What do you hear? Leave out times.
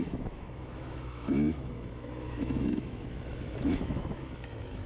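Dirt bike engine heard on board while riding a trail, revved up and down over and over, its pitch repeatedly climbing and dropping.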